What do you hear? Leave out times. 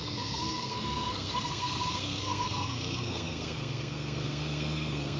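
Super stock pulling tractor's turbocharged diesel engine running at full power as it pulls the sled.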